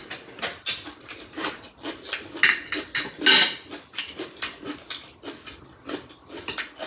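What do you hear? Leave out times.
Eating sounds.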